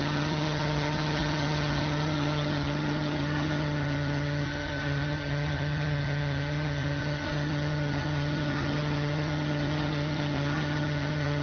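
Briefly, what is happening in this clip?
Motor and propeller whine of an FPV radio-controlled aircraft in flight, picked up by its onboard camera: a loud steady drone with a higher tone that drifts slowly up and down in pitch.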